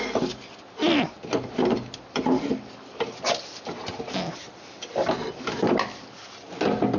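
A 3-horsepower single-phase Baldor electric motor being wrestled out of a metal lathe's base cabinet: a string of clunks, knocks and scrapes as the heavy motor bumps against the cabinet and mounting plate.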